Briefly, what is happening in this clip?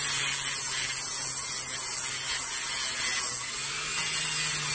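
Rotary tool's cutting disc grinding a flangeway into a model railroad rail: a loud, hissing grind over a steady motor hum, broken off several times as the disc is lifted from the rail in short passes.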